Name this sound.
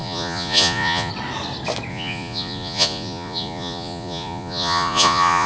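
rooster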